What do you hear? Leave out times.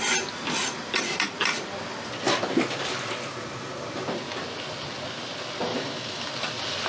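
Octopus, onion and carrot sizzling in a frying pan over a gas flame while a spatula stirs them, knocking and scraping against the pan at irregular intervals.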